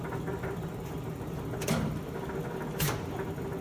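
Bliss C-60 mechanical punch press running with a steady hum. Two sharp clunks come a little over a second apart as the press cycles.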